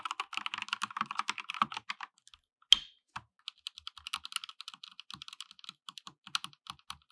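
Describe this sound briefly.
Typing sound test on an Akko Sailor Moon Crystal 5108S full-size mechanical keyboard with Akko CS linear switches, built-in plate foam and PBT keycaps: fast runs of loud keystrokes broken by short pauses.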